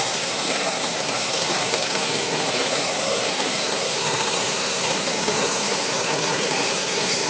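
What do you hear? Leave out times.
Radio-controlled float plane's engine and propeller, running steadily at part throttle while taxiing on the water.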